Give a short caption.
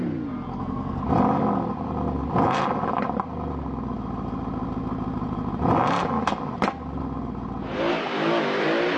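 Mercedes-Benz SLS AMG's 6.2-litre V8 revved in a series of short blips, each rising and falling in pitch.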